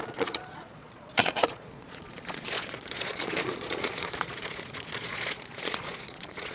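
Metal tongs and hard crab shells clicking and clattering on a metal plate as pickled crabs are moved about, an irregular run of small clicks and crackles with a couple of sharper knocks about one and a half seconds in.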